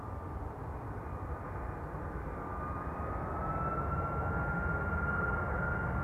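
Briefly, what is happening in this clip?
Boeing 757-200 airliner on final approach, its jet engines' whine and rushing noise growing steadily louder as it nears.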